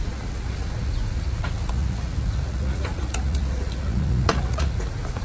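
A few light, sharp taps and clicks, irregularly spaced and loudest about three quarters of the way through, as a budgerigar pecks and steps on a glass tabletop and a toy cow. A steady low rumble runs underneath.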